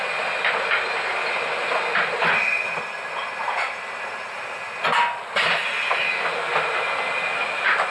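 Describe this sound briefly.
Motor-driven flatbed lithographic proof press running with a steady high whine, with clanks and knocks from its moving bed and cylinder carriage.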